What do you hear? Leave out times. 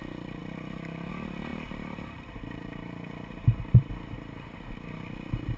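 Dirt bike engine running as the bike is ridden over rough trail, with several hard knocks as it hits bumps.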